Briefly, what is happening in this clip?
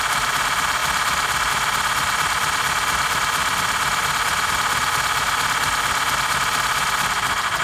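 Lionel BR-50 O-scale model steam locomotive running in place, its sound system playing rapid, evenly paced steam chuffing as the drivers turn.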